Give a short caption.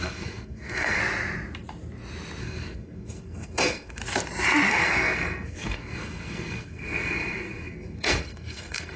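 One-handed quick-release bar clamps being released and taken off a glued armrest: a few sharp clicks.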